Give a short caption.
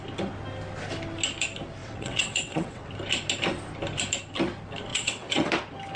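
Ratcheting pipe threader cutting threads on a steel pipe held in a bench vise.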